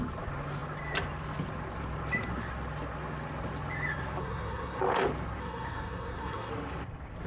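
Boat's outboard motor running steadily at low speed, a low even hum. One short, loud sound cuts across it about five seconds in.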